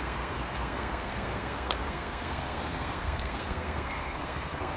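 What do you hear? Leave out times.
Outdoor ambience: a steady low rumble and hiss with a few faint bird chirps and several short, sharp high ticks.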